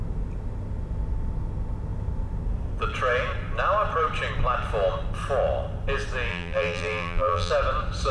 Bedford Railway Station, Platform 4.